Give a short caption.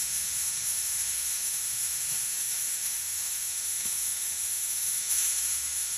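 Charcoal briquettes burning in a grill: a steady hiss with faint crackles over a low rumble.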